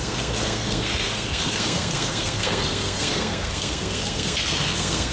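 Water from a hand-held hose sprayer splashing over a wet golden retriever's coat and pattering onto the grated floor of a stainless steel dog-wash tub, a steady spattering.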